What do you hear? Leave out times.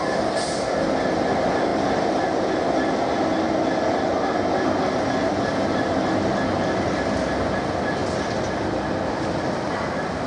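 Freightliner Class 66 diesel locomotive, its EMD two-stroke V12 engine running as it hauls a train of loaded hopper wagons past, growing louder as the locomotive draws level.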